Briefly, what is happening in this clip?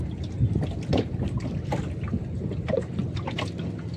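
River water lapping and splashing against a small boat's hull, with scattered light clicks and knocks as a fishing longline is pulled in by hand.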